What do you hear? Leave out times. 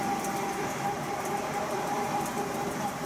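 Cab of a Rhaetian Railway Ge 6/6 II electric locomotive at speed: steady running noise of wheels on metre-gauge track, with a constant two-note hum from the locomotive and a few faint clicks.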